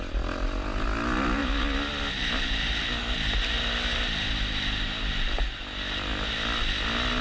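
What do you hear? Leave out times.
KTM motocross bike engine under hard riding, its pitch revving up and dropping back again and again as the rider accelerates and eases off.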